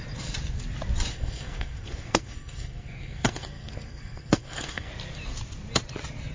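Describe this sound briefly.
A digging hoe's metal blade chopping into dry soil again and again while a pit is dug by hand.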